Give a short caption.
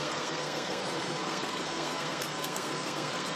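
Steady loud hiss with faint hum while a PrimeWeld TIG325x TIG welder runs: the static this welder puts into the audio.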